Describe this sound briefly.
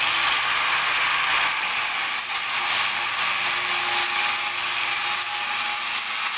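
Angle grinder spinning a CD used as a cutting disc, cutting easily through plastic electrical conduit: a steady high whine with grinding hiss.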